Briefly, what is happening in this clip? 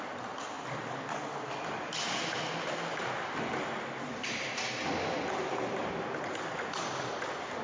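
Table tennis ball clicking back and forth off rubber-faced bats and the table in a rally, a rapid irregular series of sharp ticks.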